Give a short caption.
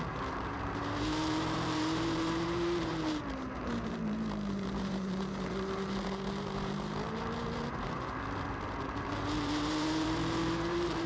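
Legend car's Yamaha four-cylinder motorcycle engine heard on board during racing laps. The engine note climbs as the car accelerates down each straight.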